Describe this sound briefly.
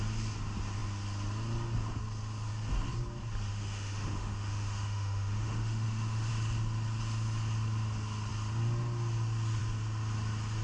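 Fishing boat's engine running under way, its pitch stepping up and down a few times as the throttle changes, over a steady rush of wind and water against the hull.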